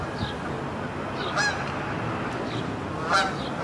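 Birds calling outdoors: a short call about one and a half seconds in, then a louder one near the end followed by another, over faint high chirps repeating every second or so.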